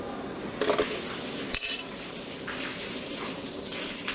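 Metal clinking and scraping as a lead-sinker mould is handled in gloved hands, with two sharp clanks about one and two seconds in, then lighter rattles.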